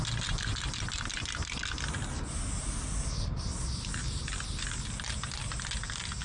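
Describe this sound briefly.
Spray-paint aerosol can in use.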